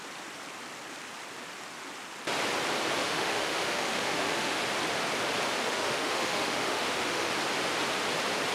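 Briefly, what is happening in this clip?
Rushing river water, a steady noise without tones.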